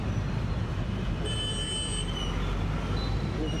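Busy street traffic, mostly motorbikes and cars, as a steady dense rumble, with a brief high tone about one and a half seconds in.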